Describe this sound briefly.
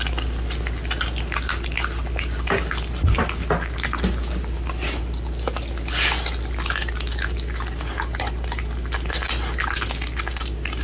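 A Welsh corgi chewing and gnawing on a whole raw chicken: irregular wet smacks, bites and crunches.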